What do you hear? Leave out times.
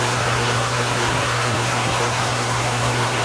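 Liquid nitrogen boiling against a photomultiplier-array mock-up as it cools, a steady rain-like hiss, over a steady low hum.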